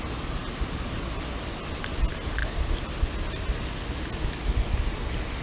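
Insects chirping in a steady high pulsing trill, over a low rumble and a few faint clicks.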